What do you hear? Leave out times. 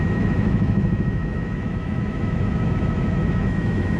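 Tour helicopter in steady flight, heard from inside the cabin.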